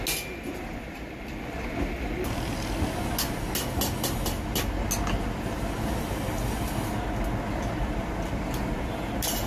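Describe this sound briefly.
Workshop noise: a steady low rumble with scattered sharp clicks and knocks, several in quick succession at times.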